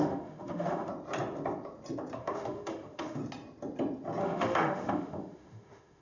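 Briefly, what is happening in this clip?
Hand tools working on the Schumacher header drive of a New Holland 1540S combine: irregular knocks and clanks of tools against bolts and pulleys, with scraping and rattling in between.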